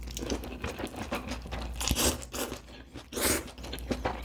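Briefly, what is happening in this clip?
A person eating instant ramen noodles close to the microphone.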